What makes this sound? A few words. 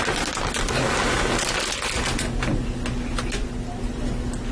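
shredded cheese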